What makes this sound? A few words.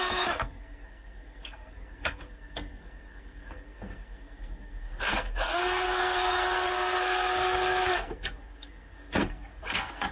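cordless drill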